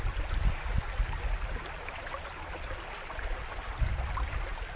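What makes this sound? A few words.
stream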